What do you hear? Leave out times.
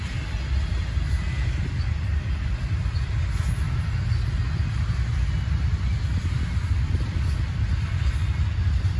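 Double-stack intermodal freight train's container well cars rolling past: a steady, even rumble of steel wheels on rail, heaviest in the low end.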